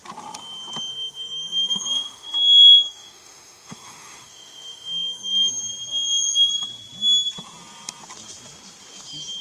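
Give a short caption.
A songbird singing.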